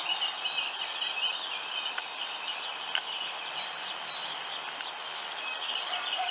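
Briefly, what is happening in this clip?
Small songbirds chirping and twittering in short bits over a steady hiss.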